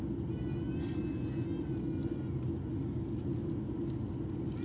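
Steady, loud cabin rumble of a Boeing 737 MAX 8 climbing after takeoff, from its CFM LEAP-1B engines and the airflow over the fuselage, heard from a seat over the wing. A baby cries faintly over it a few times.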